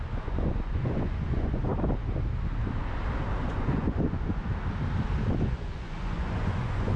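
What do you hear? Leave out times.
Road traffic passing alongside.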